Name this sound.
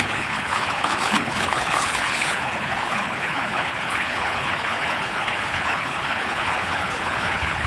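background noise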